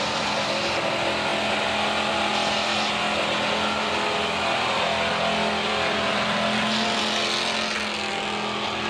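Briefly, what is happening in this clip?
Stock gas-engine Dodge pickup truck running at full throttle under heavy load as it drags a weight-transfer pulling sled, its engine held at high, steady revs.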